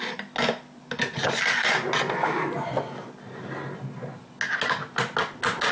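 Metal parts of a WE SCAR gas blowback airsoft rifle clicking and scraping as the bolt is slid back into its aluminium upper receiver. Sharp clicks come in clusters, with a quieter stretch in the middle and a quick run of clicks near the end.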